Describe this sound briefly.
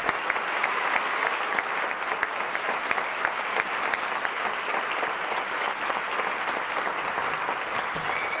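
A concert audience applauding steadily.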